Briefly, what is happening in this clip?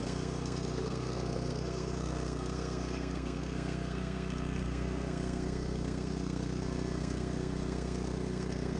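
A Yard Machines 5 hp rototiller engine running steadily at an even speed while the tiller's tines churn through garden soil.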